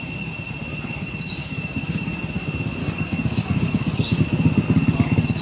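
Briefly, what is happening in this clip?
Steady high-pitched insect drone in the forest.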